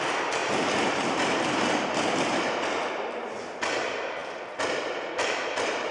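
Paintball markers firing in rapid volleys: a dense clatter of shots echoing through a large hall, starting suddenly, with sharper bursts every second or so.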